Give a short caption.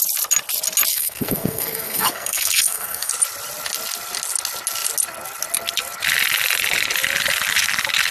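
Sandpaper and a scrub brush rubbing on cast-metal drill press parts, in irregular scratchy strokes.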